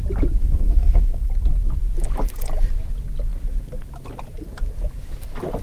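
Small waves lapping against a fishing boat's hull over a steady low rumble of wind and water, with a few light knocks.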